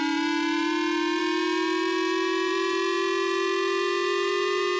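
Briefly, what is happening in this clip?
Japanese civil-protection air-raid siren, the warning tone for an armed attack.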